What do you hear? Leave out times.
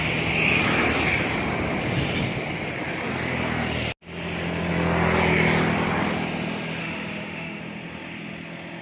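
Road traffic: vehicle engines swelling and fading as they pass by, several times. The sound is chopped into short segments by abrupt cuts.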